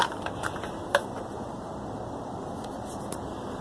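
A few small clicks in the first second or so, then a steady faint hiss of background room noise.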